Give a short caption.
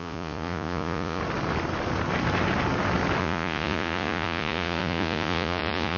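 Snowmobile engine running at about 4,000 to 5,000 rpm.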